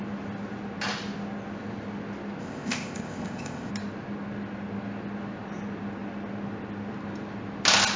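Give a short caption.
An Allen key tightening the single M6 bolt that holds the trigger wheel on the crank end of a BMW K100 engine: a couple of faint metal scrapes and clicks.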